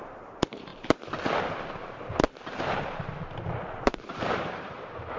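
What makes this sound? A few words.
firework battery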